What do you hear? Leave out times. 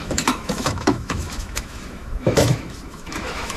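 Hand tools working loose the bolt of a car air-conditioning expansion valve: a run of irregular metallic clicks and clinks.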